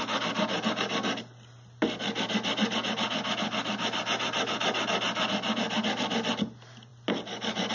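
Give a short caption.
Sandpaper on a wooden radius block scraping in rapid back-and-forth strokes across the metal frets of a Fender Stratocaster neck. This is fret levelling and radiusing to take down high frets that cause buzzing and fretting out. The strokes come in four runs with brief pauses between them.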